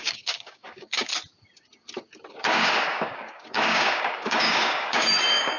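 A handgun fires six quick shots at steel targets, starting about two seconds in. The plates ring clearly after the hits.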